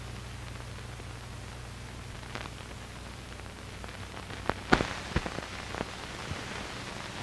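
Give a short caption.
Soundtrack noise of an old film print: a steady hiss and low hum with scattered clicks and pops.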